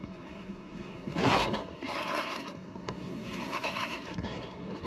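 A short loud rustle about one and a half seconds in, then a baitcasting reel being wound in, in short zipping bursts.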